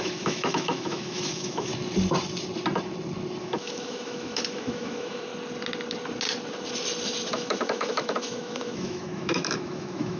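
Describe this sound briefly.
Noodles and vegetables sizzling quietly in a stainless steel pan, with scattered clinks and taps of utensils and a glass lid against the pan.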